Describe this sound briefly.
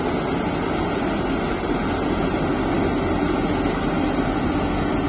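Kartar 4000 combine harvester running steadily while cutting a paddy crop: its engine and threshing machinery make a constant mechanical din.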